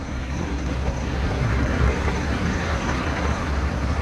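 Diesel engine of a Mack truck-mounted swab rig idling steadily, with a hiss that swells about halfway through.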